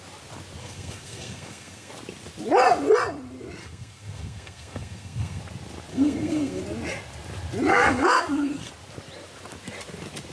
schadeland - auf der straße
Produktion: Deutschlandradio Kultur/Norddeutscher Rundfunk 2009